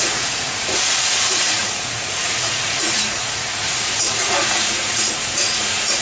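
Cauliflower florets sizzling in hot oil in a metal kadai, stirred and tossed with a flat metal spatula that scrapes and clatters against the pan in strokes, with a steady hiss of frying beneath.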